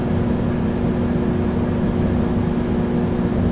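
Steady room hum and hiss, with a constant low drone like a fan or appliance running.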